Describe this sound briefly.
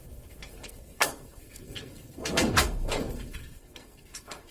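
Clear lake ice cracking under a skater: sharp cracks that trail off in falling, laser-like tones.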